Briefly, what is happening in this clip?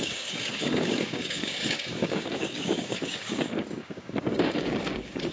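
Tamiya Bullhead 1:10 electric RC monster truck driving over rough grass: its motor and gearbox running with uneven surges as the throttle is worked, tyres churning through the grass.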